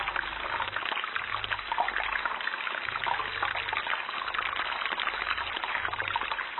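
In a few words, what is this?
frying fish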